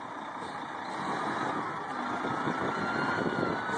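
Fire engine's motor running steadily as the truck drives slowly past close by. A faint siren glide can be heard underneath in the second half.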